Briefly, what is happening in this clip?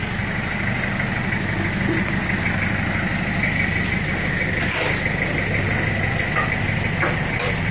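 A motor running steadily with a low hum and a faint high whine.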